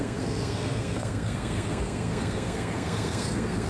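Steady low mechanical hum with a rushing noise over it. It holds an even level without starting, stopping or changing.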